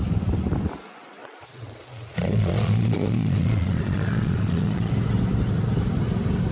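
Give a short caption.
125cc dirt bike engine running loud on the move, its note rising and falling with the throttle.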